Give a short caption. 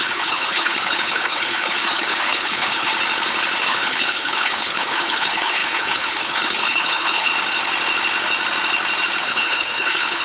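Engine-driven core drilling rig running steadily, its engine turning the V-belts, pulleys and gearbox.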